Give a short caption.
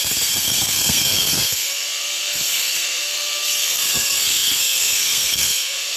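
Angle grinder with an abrasive disc working metal: a continuous high-pitched grinding hiss, with the motor's whine sagging and recovering in pitch several times as the disc is pressed into the work.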